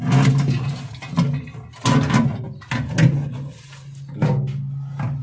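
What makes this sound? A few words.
handling parts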